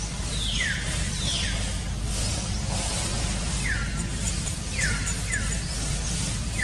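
Baby macaque crying: about six short, high-pitched cries, each sliding down in pitch, at irregular intervals, the cries of a hungry infant begging for food.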